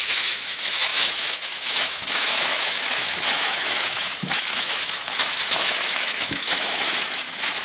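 Aluminium foil crinkling and crackling continuously as it is folded and wrapped by hand around a large smoked brisket, with sharper crackles now and then.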